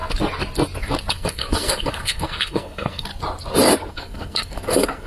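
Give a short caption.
Close-miked eating sounds: wet chewing and lip smacks.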